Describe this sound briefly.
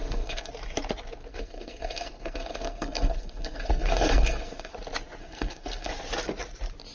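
Trading-card pack wrappers being torn open and crinkled by hand, with scattered sharp taps of cards and boxes on the table.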